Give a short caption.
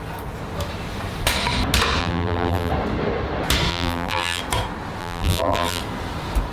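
Kitchen cleaver chopping raw peeled shrimp on a wooden cutting board, a run of irregular heavy knocks of the blade on the wood.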